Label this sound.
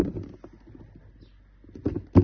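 plastic balls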